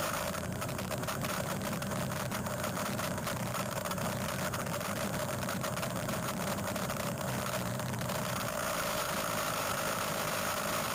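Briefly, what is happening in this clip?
Quad bike (ATV) engine running under way, heard loud and close from a camera mounted on the quad: a continuous drone that swells a few times as the throttle opens and eases.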